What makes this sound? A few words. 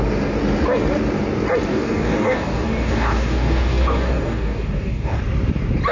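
dog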